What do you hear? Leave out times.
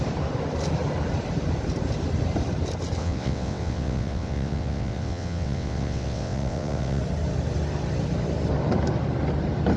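Scattered clicks and knocks of a plastic wheel-arch liner being worked loose by hand, over a steady low mechanical hum.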